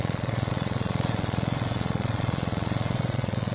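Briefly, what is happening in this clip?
Honda four-stroke petrol engine running steadily, driving a belt-driven Aspee HTP high-pressure sprayer pump.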